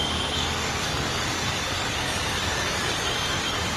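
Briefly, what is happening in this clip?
Steady rushing background noise of road traffic.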